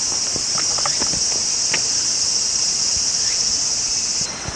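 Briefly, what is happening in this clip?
A steady high-pitched insect chorus with scattered footsteps on a woodland path.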